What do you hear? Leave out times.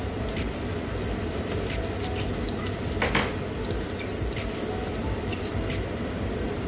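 Metal utensils clinking and scraping against stainless-steel pans and a mixing bowl during stirring.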